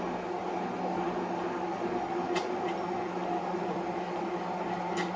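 Electric hand blender running at a steady hum while whipping cream in a bowl, with a few light ticks from the blade against the bowl.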